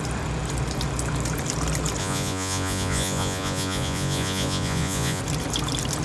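Acetone thinner trickling in a thin stream from a metal can into a plastic mixing cup of paint. A steady low hum runs underneath.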